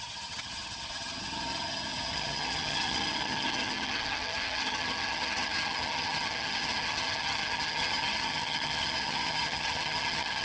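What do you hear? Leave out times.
Motorcycle engine pulling away from a stop.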